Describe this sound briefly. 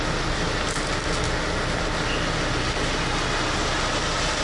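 Mini 250 FPV racing quadcopter's motors and propellers whining, the pitch shifting as the throttle changes, over a steady hiss.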